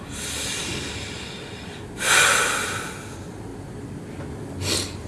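A man's heavy breathing through the nose: a soft exhale near the start, a loud, sudden one about two seconds in, and two shorter breaths around the five-second mark.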